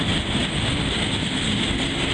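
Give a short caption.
Passenger train hauled by an EP07 electric locomotive pulling away and rolling past at low speed: a steady rumble of wheels on rails.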